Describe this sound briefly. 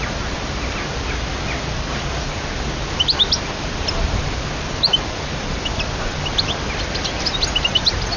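Small finches chirping and twittering in short, scattered calls: the caged decoy goldfinches and common linnet used to lure wild birds to a clap net.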